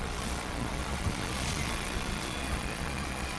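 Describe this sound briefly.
An electric chop saw's blade cutting through an aluminium window profile.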